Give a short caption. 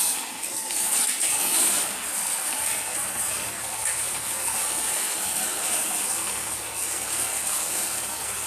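Steady engine and hydraulic noise of a truck-mounted crane as it lowers a yacht mast on its hook.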